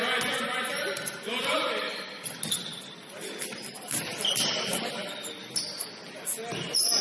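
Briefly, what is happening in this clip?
Pickup basketball game on a hardwood gym floor: the ball bouncing, sneakers squeaking and players calling out, all echoing in the large hall.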